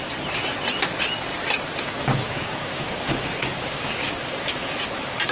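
Bamboo being worked by hand with a knife: scattered, irregular sharp clicks and knocks of blade on bamboo and of bamboo slats tapping together, one fuller hollow knock about two seconds in, over a steady high hiss.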